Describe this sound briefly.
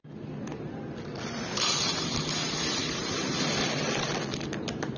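Dehydrated rice poured from a plastic packet into a plastic tray.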